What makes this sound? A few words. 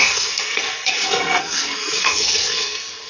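frying meat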